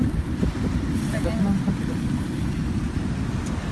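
Wind rumbling steadily on the phone's microphone outdoors, with a faint voice briefly about a second in.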